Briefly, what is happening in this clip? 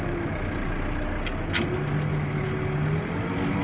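Backhoe loader's diesel engine running under load, heard from inside the cab.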